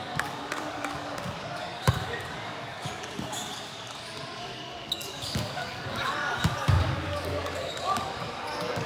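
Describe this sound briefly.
Volleyball rally in a large sports hall: the ball is struck and lands with several sharp slaps and thuds.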